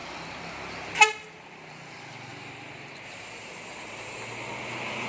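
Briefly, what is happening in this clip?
Diesel engine of a Scania double-decker coach running as the coach pulls away.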